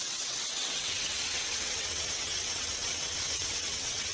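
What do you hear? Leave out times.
A diesel locomotive's engine running steadily, heard as a constant low hum under a loud rushing hiss of wind and rail noise from a camera on the front of the moving locomotive.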